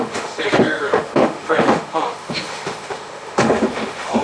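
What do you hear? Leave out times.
Indistinct voices of people talking, broken by a few sharp knocks.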